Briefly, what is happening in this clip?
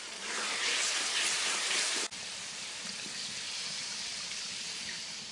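Spiced onion masala sizzling in a metal karahi.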